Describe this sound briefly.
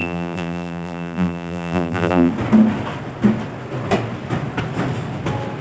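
Scattered light knocks, taps and a brief metallic clink as tools and materials are handled and set down on a work counter, unevenly spaced over the stretch.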